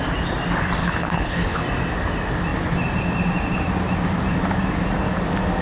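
Songbirds chirping, with short high whistled notes and quick falling chirps, over a steady low hum. A single footstep crunches on a gravel path about a second in.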